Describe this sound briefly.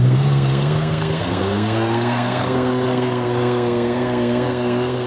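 Engine of a roll-caged off-road 4x4 working under load as it climbs out of a mud hole and up a muddy bank.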